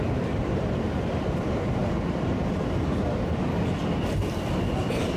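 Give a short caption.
Interior of an R160A subway car running in service: a steady rumble of wheels and running gear throughout.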